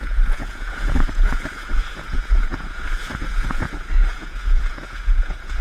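A runner wading and running through knee-deep muddy water, a splash and a dull thump with each stride in a steady rhythm.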